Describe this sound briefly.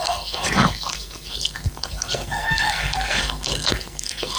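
Close-up eating sounds of pork belly and rice: chewing with many short, sharp, irregular wet smacks and clicks.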